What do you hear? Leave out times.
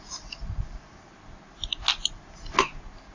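Computer mouse clicks at a desk.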